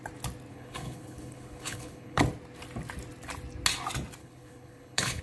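Metal fork turning chunks of raw oxtail through a thick wet marinade in a plastic bowl: irregular clicks and scrapes of the fork against meat and bowl.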